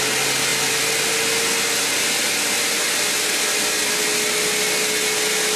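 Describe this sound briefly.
Sawmill band saw cutting lengthwise through a huge mahogany log.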